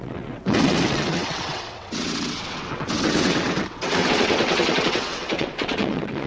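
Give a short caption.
Machine-gun fire in repeated bursts that start and stop sharply.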